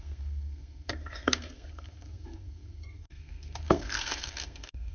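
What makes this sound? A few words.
hand mixer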